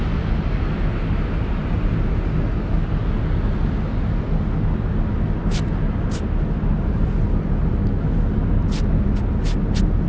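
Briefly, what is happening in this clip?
City street noise: a steady rumble of traffic.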